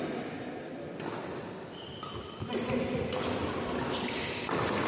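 Badminton rackets striking a shuttlecock several times in a rally, sharp hits echoing in a large hall, the loudest near the end.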